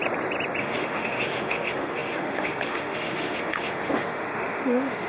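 Week-old Khaki Campbell ducklings peeping softly and continually, with a sharper faint click about three and a half seconds in.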